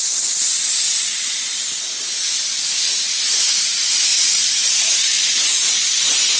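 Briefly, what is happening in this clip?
A pressurized spray hissing steadily, rising and falling in strength, as water or wax is sprayed in a car wash bay.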